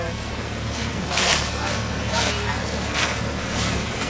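Small motor cruiser's inboard engine chugging steadily at low speed as the boat passes close by, with wind on the microphone now and then.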